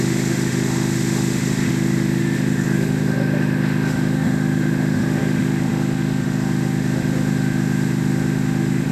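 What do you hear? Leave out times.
A small combustion engine running at a constant speed, with a steady, even drone.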